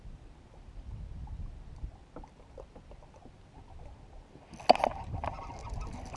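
Low wind rumble and water lapping around a kayak. About four and a half seconds in there is a sharp knock, then louder rough water and handling noise.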